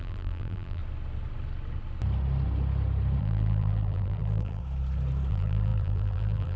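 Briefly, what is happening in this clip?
Yamaha 40 hp outboard motor running as the boat pulls away.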